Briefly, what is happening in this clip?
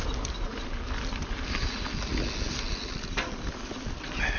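Mountain bike rolling fast down a dry dirt trail: wind buffeting the microphone as a steady low rumble, with the tyres on loose dirt and scattered clicks and rattles from the bike.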